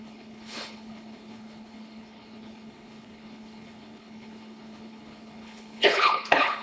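Steady low hum in a laboratory, with a faint brief rustle about half a second in. About five and a half seconds in come two short, loud, rough bursts of noise, followed by a few sharp clicks.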